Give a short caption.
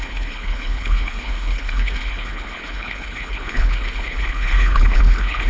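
Wind buffeting the microphone of a helmet-mounted camera on a drift trike running downhill, over a steady rumble and scrape of the trike's hard plastic-sleeved rear wheels rolling and sliding on asphalt.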